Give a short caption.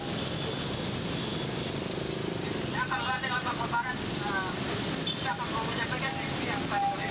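Street rally sound: a continuous rumble of traffic with wind on the microphone, and at times a man's voice through a handheld megaphone.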